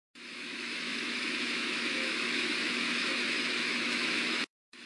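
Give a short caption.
Steady rushing outdoor background noise with a faint hum, picked up by the osprey nest-cam microphone.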